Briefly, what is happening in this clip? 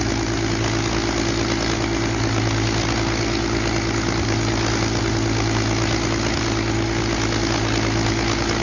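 Rolls-Royce Griffon V12 engine of a Spitfire Mk XIX idling steadily on an early ground run after being freshly installed.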